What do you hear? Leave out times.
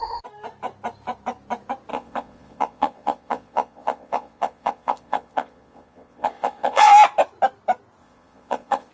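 Swamphen clucking in a rapid series of short notes.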